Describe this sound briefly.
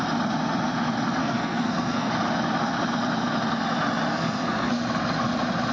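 Combine harvester's diesel engine and threshing machinery running steadily while it harvests paddy.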